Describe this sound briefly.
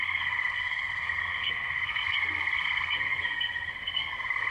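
Chorus of tree frogs in a spring wetland.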